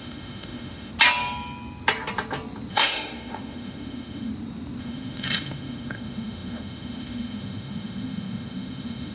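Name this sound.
air compressor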